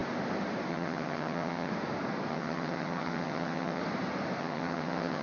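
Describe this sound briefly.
Pacific surf breaking on a sand beach: a steady rushing noise in which no single wave stands out.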